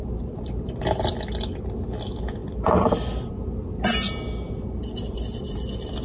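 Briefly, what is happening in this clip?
Lemon juice dripping and trickling through a small kitchen sieve into a glass mixing bowl.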